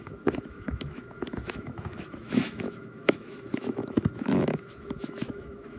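Footsteps on a hardwood floor, with irregular knocks and clicks of the phone being handled and two short rustles.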